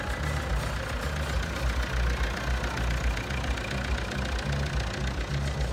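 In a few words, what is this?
tractor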